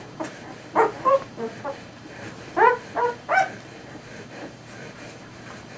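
Newborn puppy squealing: a series of short, high, pitched cries in two clusters, about a second and about two and a half seconds in.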